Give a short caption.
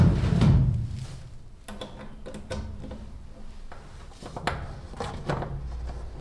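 Wooden cabinet drawer being handled while metal drawer pulls are screwed on: scattered knocks and small clicks.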